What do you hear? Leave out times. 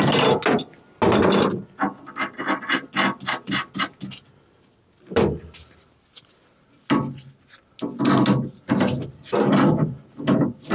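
Hand tools working on a furnace's gas valve piping: scattered bursts of metallic clicking and scraping.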